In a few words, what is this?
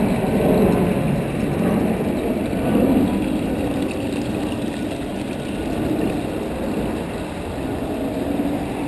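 wind noise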